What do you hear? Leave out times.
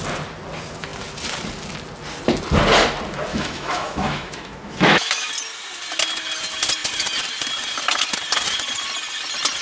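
Painter's tape being peeled off a freshly painted wall.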